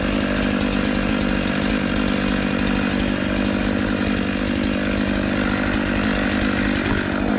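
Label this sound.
chainsaw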